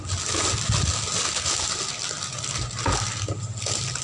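Clear plastic bag crinkling and rustling as a capsule espresso machine is worked out of it, with a sharp knock about three seconds in.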